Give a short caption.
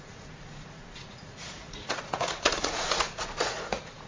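Packaging being handled and opened.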